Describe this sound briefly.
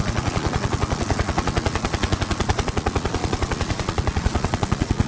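Helicopter close by, its rotor blades chopping in a fast, even beat over a steady low hum.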